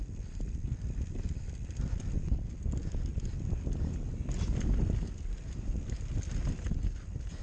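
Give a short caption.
Mountain bike riding fast down rough singletrack: tyre noise, knocks and rattles of the bike over rocks and turf, under heavy wind rumble on the microphone.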